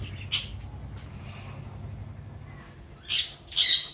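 Mostly quiet with a faint bird chirp, then two short scuffling bursts a little over three seconds in, from a Pomeranian wriggling and mouthing a hand on dry leaf-strewn ground.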